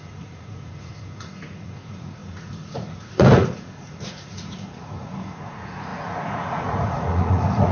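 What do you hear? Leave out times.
A metal spoon clicking and knocking against a plastic tray and a glass: a couple of light clicks.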